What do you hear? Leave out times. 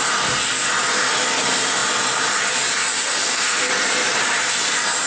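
Spray welding torch flame hissing steadily while it is played over a combustion chamber of a red-hot cast iron Ford FE 390 cylinder head.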